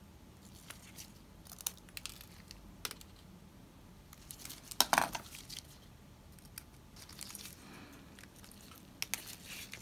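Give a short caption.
Small metal parts and tools of a Shimano Calcutta 100XT baitcasting reel being handled during disassembly: scattered light clicks and taps of tweezers, screwdriver and reel parts.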